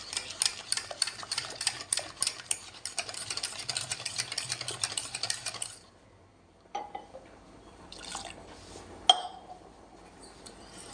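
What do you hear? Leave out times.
Wire whisk beating a thin flour-and-water batter in a stainless steel bowl, rapid steady strokes with the wires rattling against the bowl.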